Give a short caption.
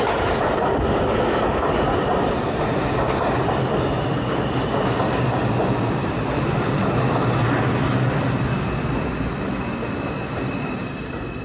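New York City subway train pulling into the station and braking to a stop: loud rumble and clatter of the cars running along the platform.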